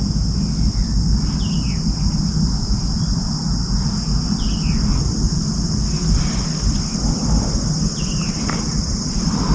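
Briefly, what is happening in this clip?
Steady high-pitched chorus of insects in the woods.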